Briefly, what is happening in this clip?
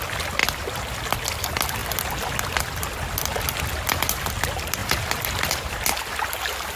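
Wood campfire of sticks and branches crackling.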